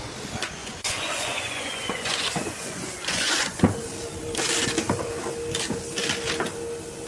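Flexible plastic sheet mould being peeled away from a cured epoxy resin casting: irregular crackling and rustling, with a couple of sharp knocks. A steady hum comes in about halfway.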